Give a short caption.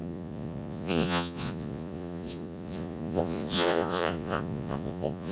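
Close-up chewing and biting of crispy karaage fried chicken: irregular crunches, some louder than others, over a faint steady low hum.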